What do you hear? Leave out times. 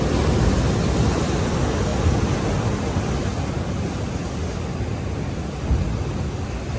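Heavy king-tide surf breaking and washing against a concrete sea wall, with wind buffeting the microphone.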